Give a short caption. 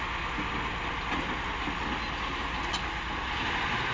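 Heavy diesel engine of a hydraulic excavator running steadily at working speed, a constant low drone.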